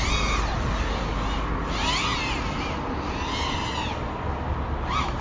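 FPV freestyle quadcopter's brushless motors and propellers whining, the pitch rising and falling with the throttle in about five swells over a low rumble.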